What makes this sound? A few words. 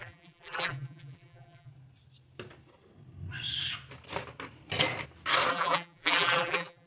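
plastic toys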